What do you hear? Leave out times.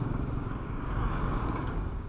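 Bajaj Pulsar NS200 single-cylinder engine running steadily under way, with wind and road noise from riding a rough, dusty road.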